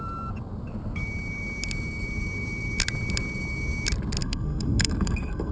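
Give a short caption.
Wind rumble on the microphone and road noise from a bicycle riding over cracked asphalt, with clicks and rattles from the bike on bumps and a thin, steady high whine that stops and comes back at a higher pitch.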